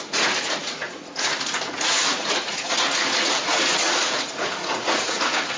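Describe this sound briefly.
Irregular hissing and rustling from oxygen tubing and airway gear being handled as a nasal cannula is fitted and hooked to oxygen.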